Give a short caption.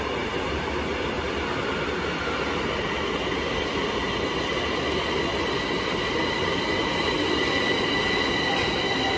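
Bombardier metro train running through the station.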